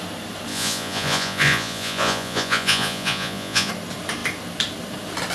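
Irregular sharp clicks and taps of computer keyboard keys being pressed, the loudest about a second in, over a faint steady room hum.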